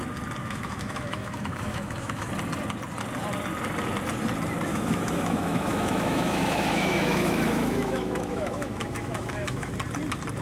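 Gaited horses' hooves clopping on a paved road, with a small vehicle engine running behind them that grows louder in the middle, peaking about seven to eight seconds in.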